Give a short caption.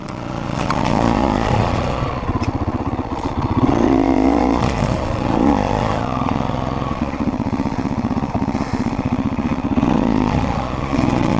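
Dirt bike engine revving under load on a rocky climb, the revs rising and falling again and again in short bursts.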